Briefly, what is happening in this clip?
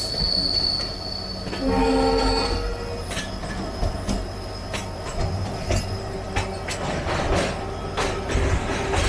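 Passenger train running along the track, heard from aboard a coach.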